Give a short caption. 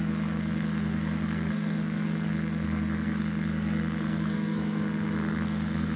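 Rotax 582 two-stroke twin engine of a 1987 Spectrum Beaver RX 550 ultralight running at high power with its propeller for a go-around takeoff and climb, a loud steady note.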